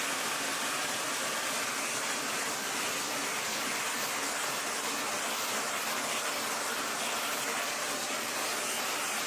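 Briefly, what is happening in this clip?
Vacuum cleaner running steadily, its nozzle being brushed over a dog's coat.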